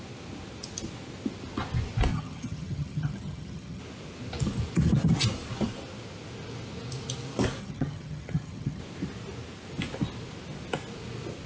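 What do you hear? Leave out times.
Typing on a computer keyboard: short irregular runs of keystrokes with pauses between them.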